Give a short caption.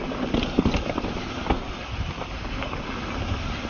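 Mountain bike descending a rocky dirt trail: tyres rolling over dirt and loose rock, the bike rattling, and wind on the microphone.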